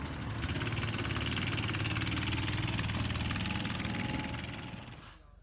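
Rental go-kart engine running hard, getting louder about a second in and fading away near the end.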